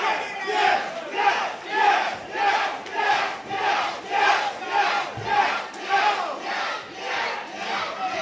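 Wrestling crowd chanting in unison, a short shouted chant repeated in a steady rhythm of nearly two a second.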